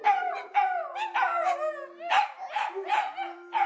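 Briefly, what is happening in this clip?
Dogs howling over and over in long, wavering howls, broken by sharp yips and barks.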